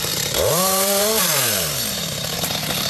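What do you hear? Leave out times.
Two-stroke chainsaw running at high speed.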